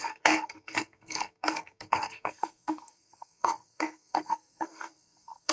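Wooden spatula scraping and knocking against a non-stick frying pan in quick strokes, about three a second, while stirring cashew pieces roasting in ghee.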